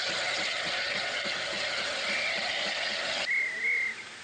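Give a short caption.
Southern Railway Q class 0-6-0 steam locomotive hissing steam steadily.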